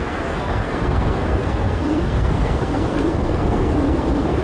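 Ocean surf breaking and washing up the beach, with wind rumbling on the microphone.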